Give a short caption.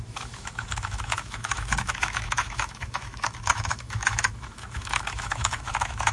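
Skydigital NKEYBOARD NKEY-P2 LED gaming keyboard being typed on with both hands.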